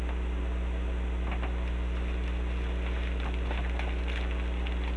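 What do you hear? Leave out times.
Steady low electrical hum.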